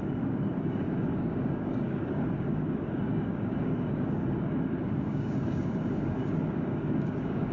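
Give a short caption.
Steady cabin roar of a Boeing 737 MAX 8 in cruise, heard from a window seat over the wing: engine and airflow noise, deep and even, with a faint high whine.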